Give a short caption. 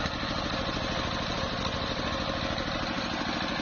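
Belt-driven circular sawmill running, its stationary engine droning steadily while the large blade rips coconut-palm (glugu) timber.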